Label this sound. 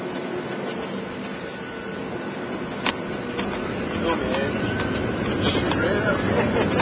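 airplane cabin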